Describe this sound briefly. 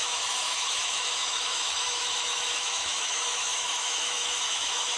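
Model train of empty coal hopper cars rolling along the layout track: a steady mechanical clatter and whir of many small wheels and the locomotives' drive gears, with a thin steady whine underneath.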